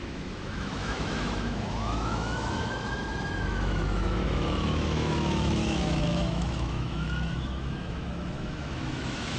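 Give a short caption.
City street traffic with cars passing, and a siren wailing in slow rising and falling sweeps.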